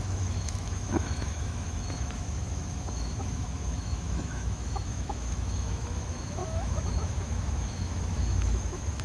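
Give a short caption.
Chickens in a backyard run.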